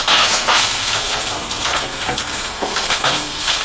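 Shredded dried scallops sizzling in a wok while a metal spatula stir-fries them, scraping against the wok in quick, repeated strokes.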